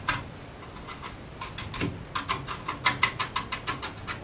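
Watercolour brush dabbing and scrubbing paint on a palette to pick up yellow: a quick run of light taps and scratches, several a second, starting about one and a half seconds in.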